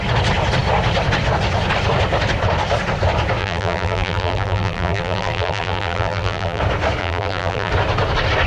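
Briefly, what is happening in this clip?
Bulleid Battle of Britain class steam locomotive 34070 Manston working hard with a train of coaches: a fast, steady stream of exhaust beats over the rumble and clatter of wheels on rail.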